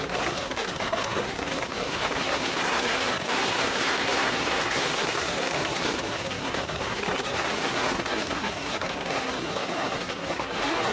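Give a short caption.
Heavy wind buffeting on a helmet-mounted camera's microphone while riding a motorcycle at speed.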